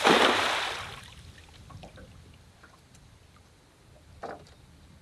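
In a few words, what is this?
cast net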